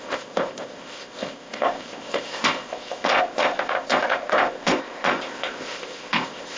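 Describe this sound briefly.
Irregular clicks and knocks of a screwdriver and hands on the sheet-metal case of a Behmor 1600 home coffee roaster as its cover screws go back in and the body is handled.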